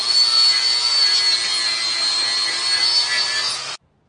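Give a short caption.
A 4.5-inch angle grinder with a 40-grit flap disc grinding down rivet heads on steel bed-frame angle iron: a steady high whine and hiss.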